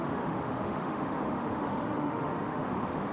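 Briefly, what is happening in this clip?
Steady, unbroken background rumble with no pauses or distinct events.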